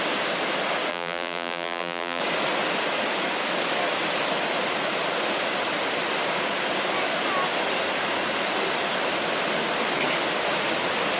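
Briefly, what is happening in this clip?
Whitewater of the Eisbach river's standing wave rushing steadily and loudly, an unbroken wash of water noise.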